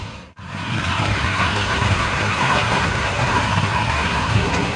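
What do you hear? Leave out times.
Model railway locomotive and coaches running on track.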